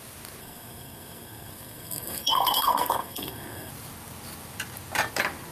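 Light clinking of painting tools against glass and a paint palette: a quick cluster of clinks with a short ring about two seconds in, then a few softer taps near the end, as paintbrushes are knocked against the water jar and set down.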